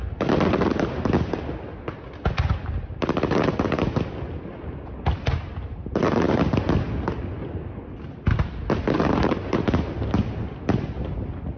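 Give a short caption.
A barrage of aerial firework shells bursting in quick succession: sharp bangs one after another.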